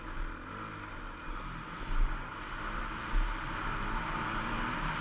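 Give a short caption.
Stock 2014 Honda CRF450's single-cylinder four-stroke engine revving up and down with the throttle through a motocross lap, heard from a helmet mount with steady wind rush.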